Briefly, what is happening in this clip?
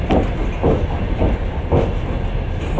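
Passenger train running on rails, heard from inside the carriage: a steady low rumble of wheels and car body.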